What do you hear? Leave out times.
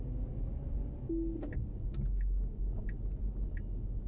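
Heavy low road rumble heard inside a Tesla's cabin while driving in city traffic.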